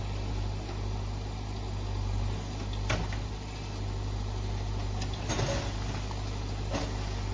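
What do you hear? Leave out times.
JCB backhoe loader's diesel engine running steadily as the backhoe works.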